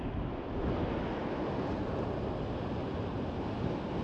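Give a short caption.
Ocean surf breaking and washing over rocks in a steady rush, with wind buffeting the microphone.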